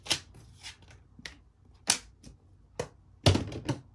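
Sharp clicks and taps of a plastic tool-kit bag holding small plastic diamond-painting tools being handled and set down on a tabletop, with a heavier knock about three and a half seconds in.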